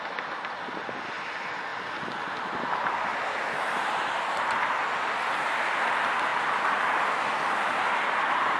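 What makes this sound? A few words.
fire truck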